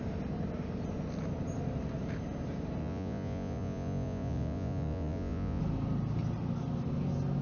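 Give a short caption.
MAN NG 313 articulated city bus's diesel engine heard from inside the moving bus.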